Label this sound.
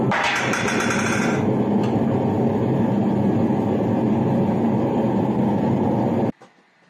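hammer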